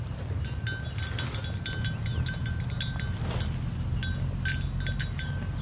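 Bells worn by grazing water buffaloes clinking irregularly, each stroke ringing at the same few pitches, over a steady low rumble.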